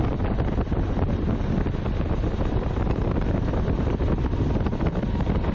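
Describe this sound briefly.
Steady wind rush buffeting the microphone of a motorcycle, a Honda CTX700N, riding at road speed, with the bike's running and road noise buried beneath it.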